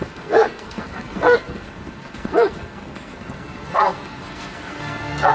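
A dog barking: five single barks, roughly one a second.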